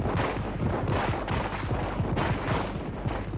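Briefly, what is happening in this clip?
Sustained gunfire.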